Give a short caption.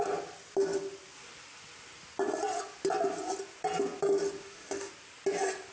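Metal spatula scraping and knocking against a stainless-steel bowl in clusters of quick taps, each ringing briefly, as grated beetroot is emptied into a frying pan. A soft steady sizzle of the beetroot in hot ghee runs underneath.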